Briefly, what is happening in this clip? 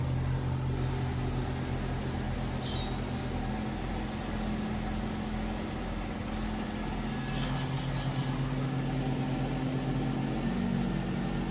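Scania K320IA articulated bus engine running at low revs, heard from the driver's seat, its steady hum shifting up and down in pitch a few times as the bus creeps along.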